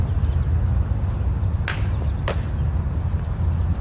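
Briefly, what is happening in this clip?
Basket-hilted broadswords striking each other in sword drills: three pairs of sharp clacks.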